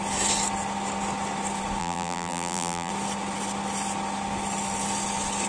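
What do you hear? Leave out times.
Wood lathe running with a steady motor hum while the spinning wooden blank is sanded by hand, a continuous hiss of abrasive rubbing on the turning wood.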